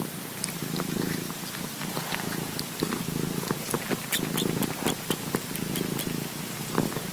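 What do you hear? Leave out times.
Domestic cat purring softly while suckling on a human finger.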